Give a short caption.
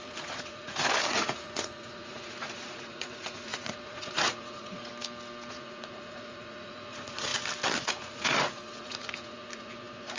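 Scattered handling noises, short knocks and rustles, over a steady electrical hum.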